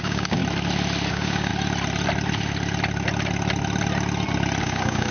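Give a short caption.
A portable fire pump's engine idling.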